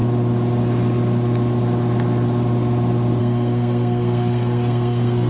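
Steady low electrical hum. Over it, a Geiger counter gives a few faint clicks as it counts, the clearest a short high chirp near the end.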